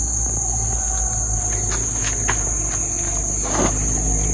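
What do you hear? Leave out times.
A steady, high-pitched chorus of insects singing without a break, with a few faint ticks and rustles over it.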